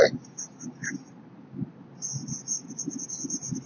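A stylus scrubbing rapidly on a graphics tablet while erasing, a faint, quick, high-pitched scratching that starts about two seconds in and keeps up to the end.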